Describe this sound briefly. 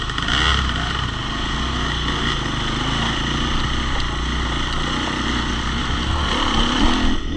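KTM enduro motorcycle engine running under load on a dirt trail, its revs rising and falling as the throttle is worked.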